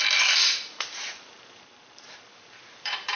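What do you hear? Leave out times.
Hand work on a bare diesel engine block.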